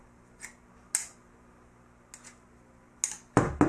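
Steel needle-nose pliers and a block magnet clicking together and knocking on a tabletop as the pliers are picked up by the magnet and pulled off: a few sharp clicks, then a quick run of louder knocks near the end.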